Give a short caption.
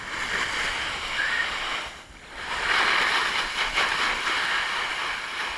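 A snowboard sliding and scraping over snow on a descent.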